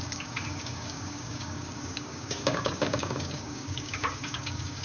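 A battered chicken nugget sizzling and bubbling in the hot oil of a deep fryer, over a steady low hum.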